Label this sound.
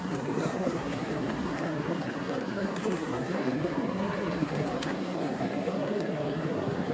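stream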